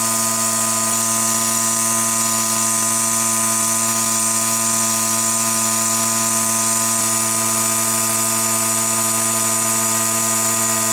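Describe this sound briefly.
Electric power tool running at a steady speed with an even motor hum and whine, and a high hiss of abrasive working against the wooden saw handle.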